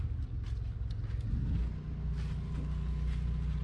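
A low, steady motor hum that settles into an even drone about two seconds in, with light rustling and small clicks from squash leaves being handled.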